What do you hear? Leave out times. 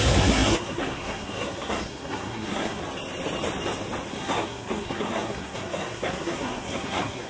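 Sawmill conveyor and roller-chain machinery running, with boards rattling and knocking as they are carried along.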